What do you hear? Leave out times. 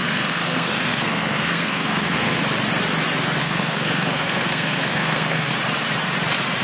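Steady outdoor ambience: a continuous high-pitched insect drone over an even hiss and a low steady hum.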